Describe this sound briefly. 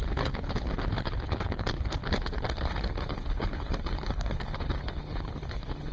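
Heavy wind buffeting on a microphone mounted on a moving motorcycle, with the motorcycle's engine running underneath, its pitch rising and falling as it rides through bends.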